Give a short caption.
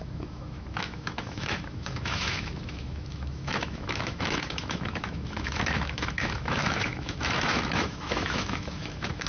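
A clear plastic bag crinkling as a hand rummages through it.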